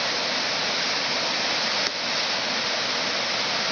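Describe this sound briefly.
Waterfall pouring onto rocks close by: a steady rush of falling white water.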